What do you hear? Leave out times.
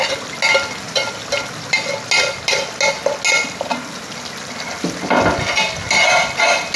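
Spatula scraping thick masala gravy out of a frying pan into a pan of chicken curry.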